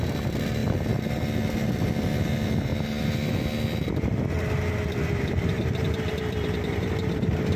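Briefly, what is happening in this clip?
TVS 50 moped's small two-stroke engine running at a steady cruising speed, heard from a vehicle riding alongside, under a constant rush of wind and road noise.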